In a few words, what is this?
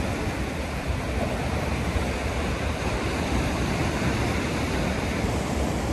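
ocean waves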